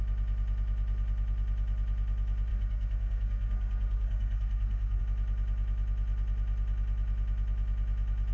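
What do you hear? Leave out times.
John Deere track skid steer's diesel engine idling steadily, heard from inside the cab, with an even low hum that does not change.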